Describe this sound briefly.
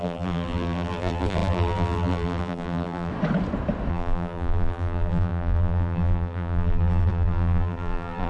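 Wind buffeting the microphone and tyre noise while riding a bicycle along a city sidewalk, with cars passing in two swells.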